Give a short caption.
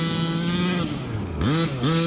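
Losi MTXL 1/5-scale RC monster truck's Bartolone-modified Rovan 45cc reed-case two-stroke engine with a Bartolone pipe, being driven hard.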